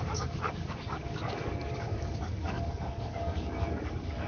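Large dogs panting hard and scuffling as they play, over a steady low rumble.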